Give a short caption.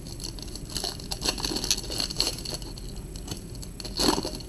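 Foil wrapper of a Panini Prizm football card pack crinkling and tearing as it is opened by hand, faint.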